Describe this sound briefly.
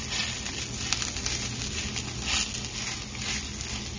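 A bánh xèo, a thin Vietnamese rice-flour pancake filled with shrimp and squid, sizzling steadily in hot oil in a nonstick pan, with frequent small crackles as its thin lacy edges fry crisp.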